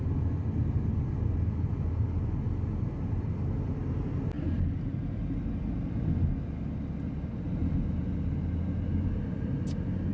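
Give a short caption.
Steady low drone of a car driving at highway speed, heard from inside the cabin: tyre and engine noise.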